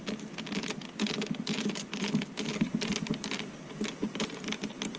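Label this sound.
screwdriver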